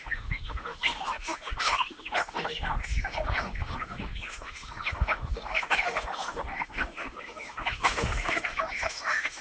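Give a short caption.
Large flock of free-range village chickens clucking and calling all at once as they crowd in to be fed.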